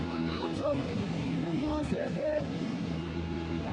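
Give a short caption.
Steady drone of a single-engine light aircraft's piston engine and propeller, heard from inside the cabin, with people talking over it.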